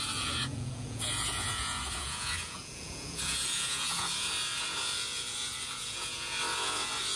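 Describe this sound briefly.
Edge of a red plastic tail light lens being ground against a small abrasive disc on a running bench grinder, a rough grinding hiss over the motor's low hum. The hiss comes and goes as the lens is pressed on and lifted off.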